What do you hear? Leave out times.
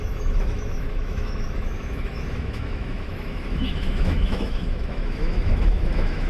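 Inside the cab of a moving bus: the bus's engine running with a steady low rumble, road noise and cabin rattle as it drives through town traffic. A few short vehicle-horn toots sound now and then.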